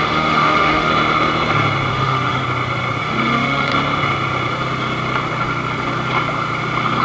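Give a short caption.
ATV engine running while riding, its note dropping and rising several times as the throttle is eased off and opened again.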